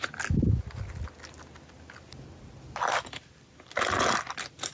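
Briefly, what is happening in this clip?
Hands handling small plastic novelty coin purses: short bursts of crinkling, rustling and clicking.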